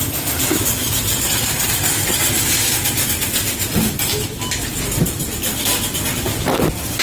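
Supermarket background with a steady low hum, broken by a few brief knocks and rustles of produce being handled, the loudest two close together near the end.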